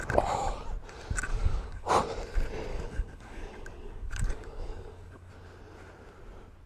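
Nylon tent fabric and clothing rustling in short bursts as a man climbs out of a small tent and stands up, with a sigh or two among them. A low rumble of wind on the microphone runs underneath.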